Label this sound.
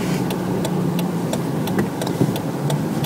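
turn signal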